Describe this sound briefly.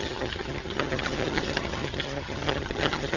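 Gravel bike with WTB Byway 650×47c tyres rolling over an unpaved mountain track: a steady rolling noise from the tyres, broken by frequent small knocks and rattles as the bike goes over bumps.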